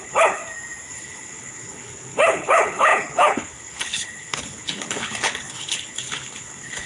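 Dog barking: two barks about half a second apart near the start, then a run of four quick barks around two to three seconds in.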